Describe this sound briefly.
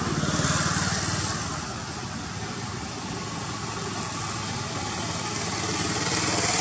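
Road traffic: vehicles passing on the road.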